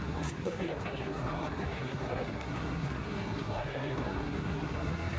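Steady rush of wind and road noise on a moving motorcycle, with a man's voice talking over it and partly buried by it.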